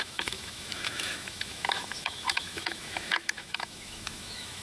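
Handling noise as a metal dibble spike is twisted onto its screw in a plastic dibbler wheel: irregular sharp clicks and taps, most of them bunched together in the middle.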